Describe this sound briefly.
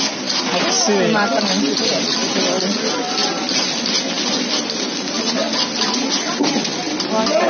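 Takoyaki batter sizzling on a hot takoyaki griddle, with light clicks and scrapes of a metal pick turning the balls in their cups.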